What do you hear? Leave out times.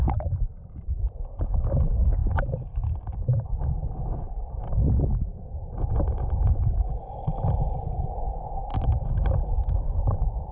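Underwater audio from a camera held in shallow water over a cobble bottom: a muffled, unsteady low rumble of moving water with frequent clicks and knocks.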